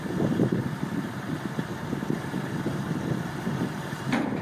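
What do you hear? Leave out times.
An engine running steadily at idle, with four sharp clanks scattered through, the last one ringing briefly.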